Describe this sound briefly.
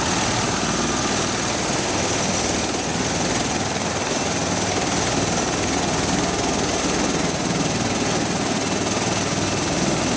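MV-22 Osprey tiltrotor running on the ground, its twin turboshaft engines giving a steady high-pitched whine over the turning proprotors.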